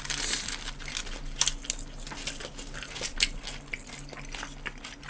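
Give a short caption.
Close-miked chewing and biting of a McDonald's burger and french fries: irregular small wet clicks and crunches over a low steady hum.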